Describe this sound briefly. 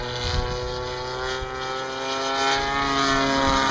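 Radio-controlled aerobatic model plane's propeller engine running through a flying display.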